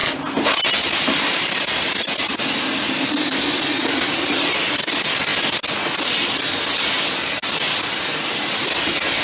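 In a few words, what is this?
spray can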